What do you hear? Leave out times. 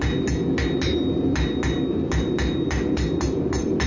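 Hand hammer striking a red-hot steel bar on an anvil while forging a fire poker.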